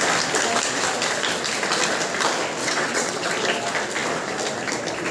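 A crowd of students clapping. The applause is a dense patter that thins and fades toward the end.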